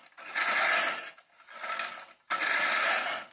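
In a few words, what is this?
reel mower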